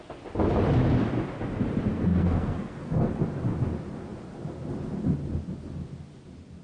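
Thunder rolling over steady rain: a heavy clap about half a second in, more rumbles at about two and three seconds, then the storm slowly dies away near the end.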